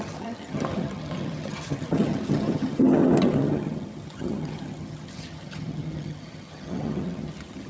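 Movement and handling noise on a meeting-room microphone as people change places at the table: irregular rustling and knocks, with a loud, low bump about three seconds in and a smaller one near the end.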